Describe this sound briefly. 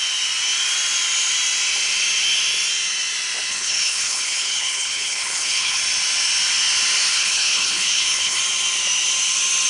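XK X300 quadcopter's motors and propellers whining as it flies in and hovers, growing steadily louder as it comes close.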